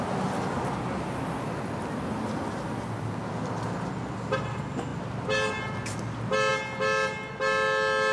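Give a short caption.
Vehicle horn honking in two bursts, a few short toots each ending in a longer blast, over a steady background hiss.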